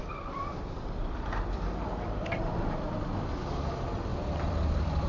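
Car engine running close by in a narrow lane: a steady low rumble that grows louder near the end.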